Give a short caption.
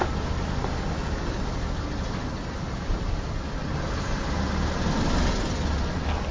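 A car tyre rolling slowly over a pineapple on asphalt.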